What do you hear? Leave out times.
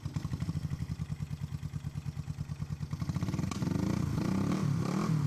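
1970 Honda CB350's air-cooled parallel-twin engine starting cold on a little choke: it catches at once and runs at a steady, even idle.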